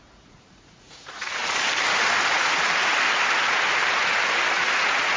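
After a short hush as the final chord dies away, a concert-hall audience starts applauding about a second in. The clapping keeps up steadily and loudly.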